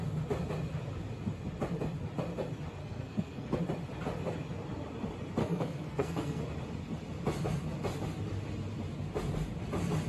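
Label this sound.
freight train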